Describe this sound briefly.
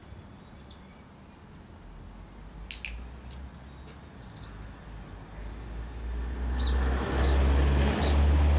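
Outdoor background noise: a low rumble that dies down.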